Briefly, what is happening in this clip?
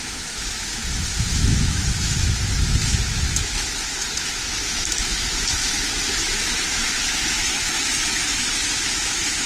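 Small rocky creek rushing over rapids, a steady even hiss of water.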